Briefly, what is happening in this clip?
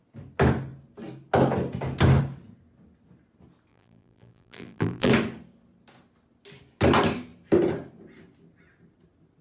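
Plastic shampoo and toiletry bottles being knocked off a bathtub ledge by a small dog, thudding and clattering into the empty tub. A dozen or so separate knocks, several in quick runs, with short quiet gaps between them.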